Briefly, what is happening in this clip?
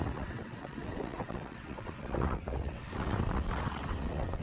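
Wind buffeting the microphone on a moving motorcycle, over the bike's engine and road noise.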